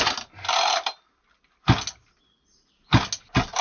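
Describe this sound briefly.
Husqvarna 562XPG two-stroke chainsaw's recoil starter being pulled by hand to check compression, the engine turning over without firing. A few separate pulls come first.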